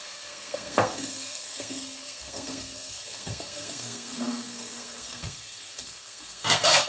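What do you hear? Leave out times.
Onion-garlic masala sizzling in a non-stick pot while peeled taro corms (kochu mukhi) are tipped in from a bowl, with a few light knocks of the pieces and a wooden spatula against the pot.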